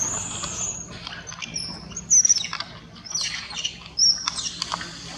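Several high-pitched chirping calls: a long wavering one at the start, then short chirps and quick glides about two and a half and four seconds in. Light crackles of dry leaves underfoot run beneath them.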